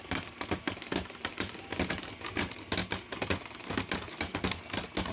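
Two spinning Beyblade Burst tops clashing in a plastic stadium, giving rapid, irregular clacks, several a second.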